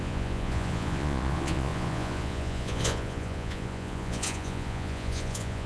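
A steady low mechanical hum with a few short, sharp clicks scattered through it.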